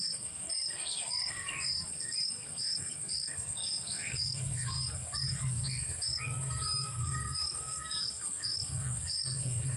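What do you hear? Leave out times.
Insects chirping.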